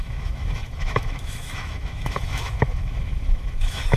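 Wind rumbling on the microphone over a boat at sea, with scattered knocks and one loud thump near the end.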